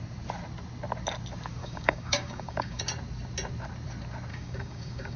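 Small scattered clicks and clinks of a brass refrigerant pressure transducer being threaded by hand onto a swivel-tee access fitting, over a steady low hum.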